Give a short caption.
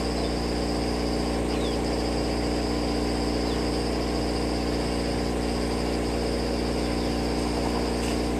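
A steady mechanical hum made of several held low tones, unchanging throughout, under a continuous high-pitched insect trill.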